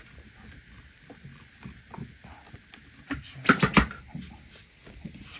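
Kitten moving about inside a round plastic container with a clear plastic dome, making faint scratching and rustling. About three and a half seconds in there is a short cluster of louder knocks and rubbing as a hand handles the dome.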